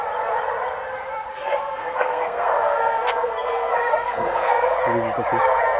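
A pack of hare-hunting scent hounds giving tongue in chorus, many voices overlapping without a break: the pack in full cry on a hare's scent.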